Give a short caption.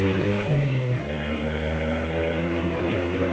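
Small motorcycle engine running under way, heard from the rider's seat.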